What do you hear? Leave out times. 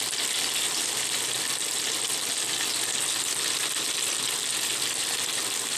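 Idli-batter fritters deep-frying in a kadai of hot oil: a steady sizzle.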